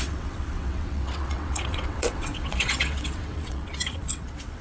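Scattered light metallic clicks and clinks of small tools being handled: pliers and a thin hardened silver steel rod, with one sharper click about two seconds in.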